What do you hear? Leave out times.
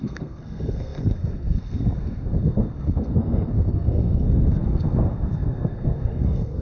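Wind buffeting the microphone on open water: a low rumble that swells and drops in gusts, with a few light knocks scattered through.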